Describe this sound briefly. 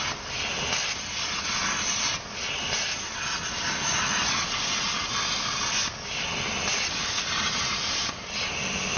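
CNC plasma cutter's torch arc cutting 2 mm galvanized sheet.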